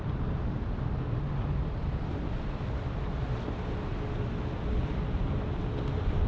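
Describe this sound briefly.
Motorboat engines running in rough inlet water, with waves and wind buffeting the microphone.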